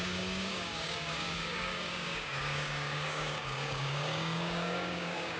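Lada Niva's engine running under load as it drives through snow, its note shifting down and back up in steps.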